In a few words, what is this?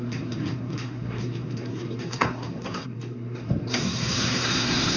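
cordless drill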